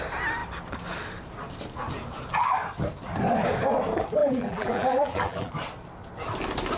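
Two dogs play-fighting, barking and giving wavering vocal calls in irregular bursts, loudest through the middle. A brief clatter comes near the end.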